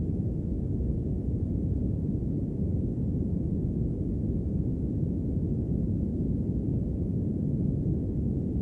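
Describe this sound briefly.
Steady "padded" white noise: white noise muffled so that the high end is cut away, leaving a deep, even rush with no hiss and no changes.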